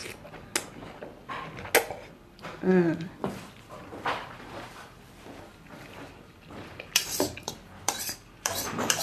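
Metal fork clinking and scraping against a ceramic bowl of lo mein noodles, with scattered single clinks and a quick run of clinks near the end. A short hum from the eater about two and a half seconds in.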